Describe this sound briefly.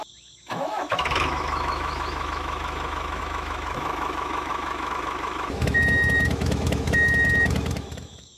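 Single-cylinder diesel power tiller engine sound, starting and running in two stretches.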